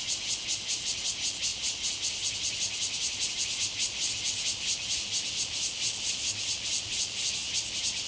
Rueisuei Township, Hualien County - Cicadas sound
Cicadas sound
Zoom H2n MS+XY